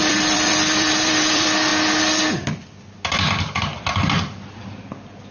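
Hot air rework station blowing a steady hiss with a faint hum while solder paste is reflowed under a micro-USB port; it cuts off suddenly a little under two and a half seconds in. A short run of clicks and knocks follows as tools are handled and set down.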